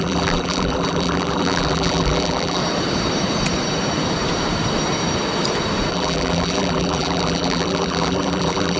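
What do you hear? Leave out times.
Steady rushing of water over river rapids.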